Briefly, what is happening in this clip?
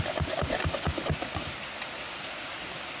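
Wood being sawn by hand in quick, even back-and-forth strokes.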